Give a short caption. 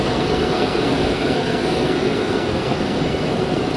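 Steady mechanical hum and air rush from a running HVAC air handler.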